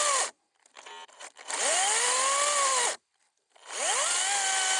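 Makita 18V cordless chainsaw with a 10-inch bar cutting through a small log in short trigger bursts: the electric motor's whine rises as it spins up, holds while the chain cuts, and winds down as the trigger is released. One burst ends about half a second in, a second runs for about a second and a half, and a third starts near four seconds.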